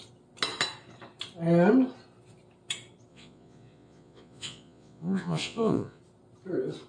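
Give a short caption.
Utensils clinking, knocking and scraping against a frying pan and glass plates as noodles and stir-fry are served. The clinks are scattered, with a few louder scrapes among them.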